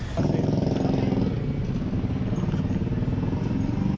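A motorcycle engine running close by: a steady low engine note with a fast pulsing, coming in suddenly about half a second in.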